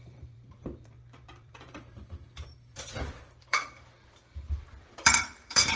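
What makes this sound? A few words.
metal tools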